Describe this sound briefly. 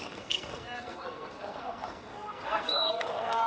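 A basketball dribbled and bouncing on an outdoor court, with repeated short thuds, amid players' shouts and talk during a game.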